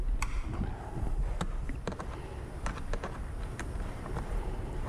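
Clothing rustling and rubbing against the microphone, giving a steady low rumble, with scattered small clicks and taps from hand work fitting a sun visor and its screw.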